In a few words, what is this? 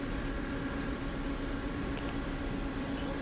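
ship engine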